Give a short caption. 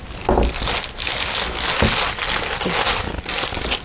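Clear plastic sleeve crinkling and rustling as it is pulled off a metal Gold Play Button plaque.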